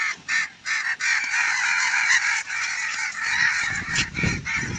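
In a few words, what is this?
bird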